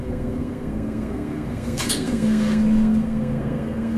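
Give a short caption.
Food and a styrofoam takeout clamshell being handled at a table: a few scattered knocks and rustles as fried chicken pieces are set down and food is scooped with a plastic fork.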